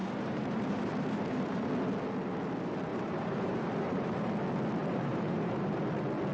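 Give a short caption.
Atlas V rocket's RD-180 main engine and solid rocket boosters burning as the rocket climbs just after liftoff: a steady, noisy rumble that slowly grows louder.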